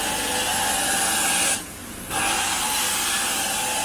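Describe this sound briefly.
Carpet extraction wand sucking water and air up through its head as it is worked across the carpet in a rinse pass.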